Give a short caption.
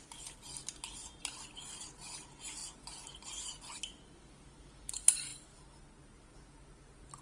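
Metal teaspoon stirring tea in a ceramic mug, clinking against the inside.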